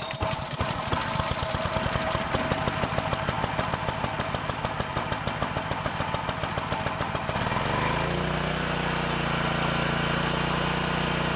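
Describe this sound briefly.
Honda GCV160 single-cylinder four-stroke engine, fitted with a $20 aftermarket carburetor, pull-started on choke.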